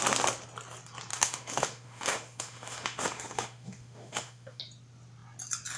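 Crinkling of a Cheetos snack bag being handled. It is loudest in the first half-second and again near the end, with many short sharp crackles between.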